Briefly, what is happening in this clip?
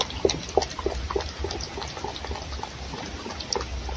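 Fox lapping and licking food from a bowl.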